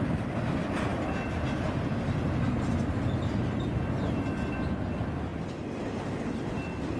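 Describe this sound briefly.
Double-stack intermodal freight train passing: the steady rumble and rattle of its loaded container well cars rolling over the rails.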